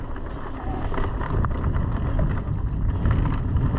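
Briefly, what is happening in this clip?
Mountain bike riding down a dirt trail: a steady loud rumble of tyres and air rushing past, with frequent clicks and rattles from the bike.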